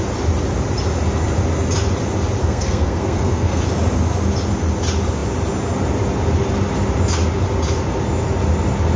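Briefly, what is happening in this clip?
Steady loud rumble and hum of paint-booth machinery and ventilation.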